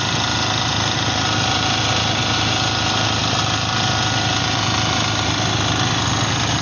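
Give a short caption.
Small single-cylinder diesel engine running steadily under load, driving a rice threshing machine.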